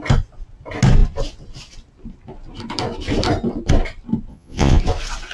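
Masking tape being cut and pulled off a dried, curved willow form with a craft knife, the cane knocking on the tabletop as it is handled. Scratchy crackling, with sharp knocks about half a second in and near the end.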